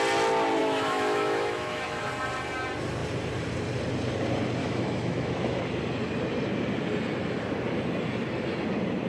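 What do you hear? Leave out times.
Diesel locomotive air horn sounding long as a train passes, its pitch dropping as it goes by, over the low hum of the engine. The steady noise of the train rolling along the rails follows.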